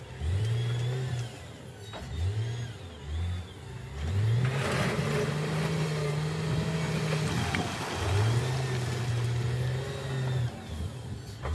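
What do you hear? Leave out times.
SDLG wheel loader's diesel engine revving up, holding and dropping back again and again as the bucket shoves a pile of broken rock forward. The rock grinds and tumbles down the bank into the water in bursts.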